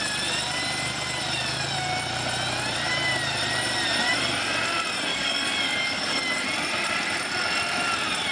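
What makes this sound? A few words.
motor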